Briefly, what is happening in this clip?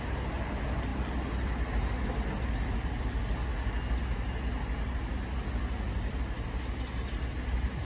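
Steady low rumble of background railway and road noise.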